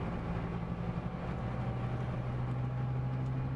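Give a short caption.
Cabin noise inside a LiAZ-5250 intercity bus cruising on a highway: a steady engine drone with tyre and road rumble.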